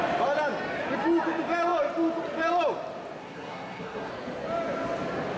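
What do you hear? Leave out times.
Several men's voices talking and calling out over one another, over the background murmur of a crowd in a hall.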